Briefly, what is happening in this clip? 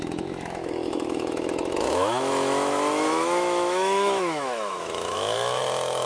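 Stihl two-stroke chainsaw cutting into a wooden post, revved hard with its pitch wavering under load.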